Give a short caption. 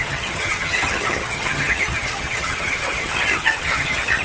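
A flock of chickens in a poultry house, many birds clucking and peeping at once in a steady, faint din.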